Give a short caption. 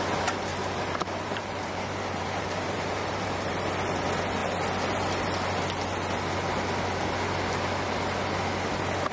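Heavy rain falling steadily on pavement and foliage: a dense, even hiss with a few sharper drop ticks.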